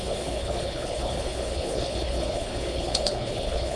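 Two quick computer mouse clicks, close together, about three seconds in, over a faint steady room hum.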